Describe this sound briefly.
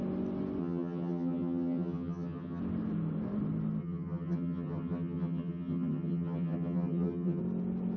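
Subaru Impreza WRX (GDA)'s turbocharged flat-four engine, heard from inside the cabin while driven hard. Its note climbs steadily and falls back sharply several times.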